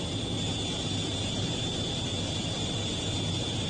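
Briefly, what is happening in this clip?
Fighter jet's engines running steadily at high power, heard from inside the cockpit as the jet climbs out just after a carrier launch: a dense, even rumble with a steady high whine over it.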